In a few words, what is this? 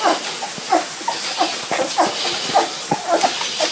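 puppies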